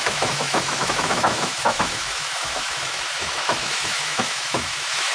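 Food sizzling in a pan on the stove: a steady hiss with small, irregular pops and crackles.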